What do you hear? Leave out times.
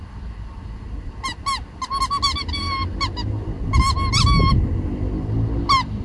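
Rubber toy chicken squeaking as a puppy chews on it: bouts of short, high squeaks, a few at a time in quick succession.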